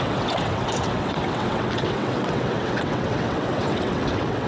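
Steady rush of a fast-flowing river running over rocks. A few brief sharp sounds stand out over it in the first two seconds, the loudest about one and a half seconds in.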